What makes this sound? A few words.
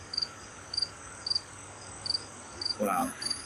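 cricket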